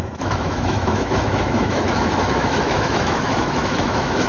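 Wooden roller coaster train rumbling and clattering along its wooden track at speed, a loud, steady rattle with a dense run of clicks.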